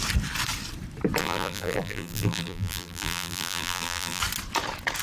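Irregular sharp crackles and snaps from a small open fire of dry palm fronds, mixed with the crinkle of a plastic bag being handled.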